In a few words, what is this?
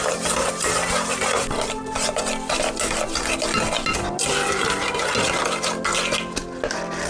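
stirring spoon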